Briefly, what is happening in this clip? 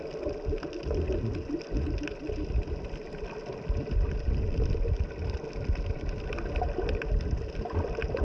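A motor's steady whine, several held tones at once, over an uneven low rumble that swells and fades.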